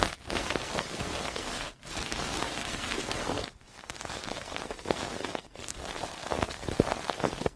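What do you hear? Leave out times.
Close-miked ASMR trigger sound.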